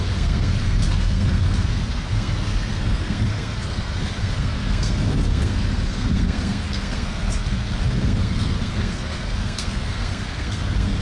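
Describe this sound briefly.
Thunderstorm: heavy rain pouring steadily.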